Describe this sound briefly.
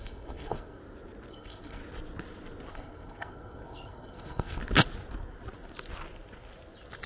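Footsteps on a gravel path.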